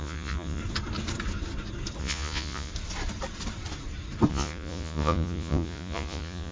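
Newborn puppies suckling at their mother: a run of small smacking clicks, with a few short whimpers about four and a half to six seconds in, the first the loudest, over a steady low rumble.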